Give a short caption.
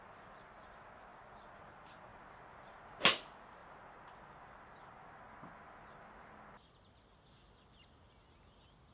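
Golf irons striking balls on full shots.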